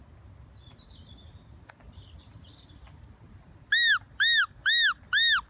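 Hand-held predator call (fox call) blown four times in quick succession, about two squeals a second, each a short rise-and-fall whistle meant to lure foxes. Faint high chirps come earlier.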